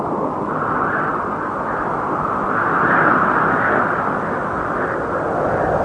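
Wind blowing over the microphone, a steady rushing that swells and eases every second or two.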